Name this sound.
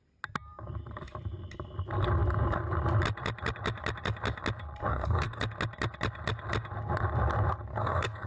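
paintball gun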